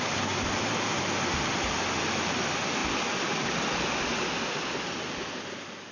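Small waterfall pouring over layered rock ledges into a creek pool: a steady, loud rush of splashing water that fades out near the end.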